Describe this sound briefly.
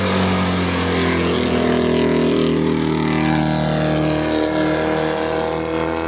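A dwarf race car's motorcycle engine running hard around an oval track, its pitch climbing as it accelerates and falling away as it backs off, several times over as it laps.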